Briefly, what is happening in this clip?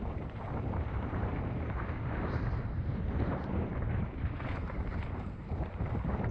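Wind buffeting the microphone over a steady low rumble during a mountain-bike ride, with faint voices in the mix.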